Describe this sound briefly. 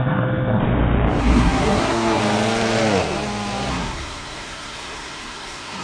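DJI Phantom 3 Professional quadcopter's motors and propellers whirring close by, a dense buzz.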